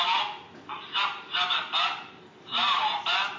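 Dany Ahsan-ul-Kalam smart Quran reading pen playing a recorded voice through its small built-in speaker, spelling out an Arabic word letter by letter in a string of short syllables with brief gaps. The voice sounds thin, with no bass.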